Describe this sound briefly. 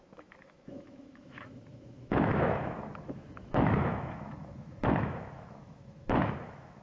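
AK-pattern rifle firing.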